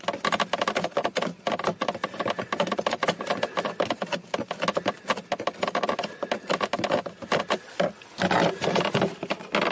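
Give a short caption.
A long screwdriver turning a screw at a glove-box hinge: a fast, dense run of clicks and rattles.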